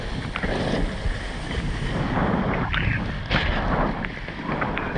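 Wind buffeting the microphone over the rush of water under a planing slalom windsurf board, with repeated short slaps and splashes as the hull hits the chop. The sharpest slap comes about three and a half seconds in.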